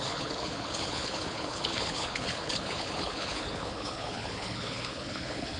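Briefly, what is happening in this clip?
Steady rushing of muddy floodwater draining through a concrete culvert pipe.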